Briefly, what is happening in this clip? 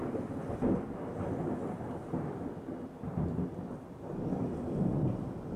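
Rolling thunder.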